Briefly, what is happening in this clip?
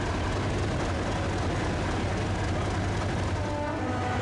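Heavy diesel train engine running with a loud, steady low drone.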